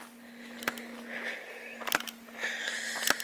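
A walker breathing with soft rustling steps on a grassy path, with three sharp clicks about a second apart, over a faint steady hum.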